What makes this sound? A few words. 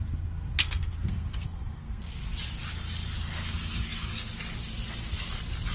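garden hose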